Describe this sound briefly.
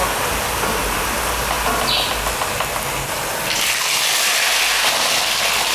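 Hot oil in a wok sizzling lightly over a low rumble while fried small fish drain on a metal skimmer.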